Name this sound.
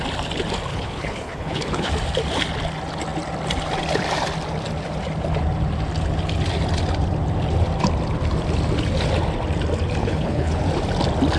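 wind and waves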